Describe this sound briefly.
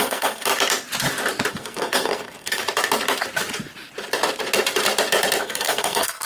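Tin snips cutting through expanded metal lath.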